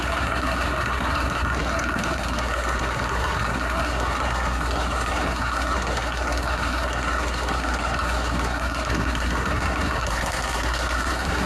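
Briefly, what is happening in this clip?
Tractor diesel engine idling steadily.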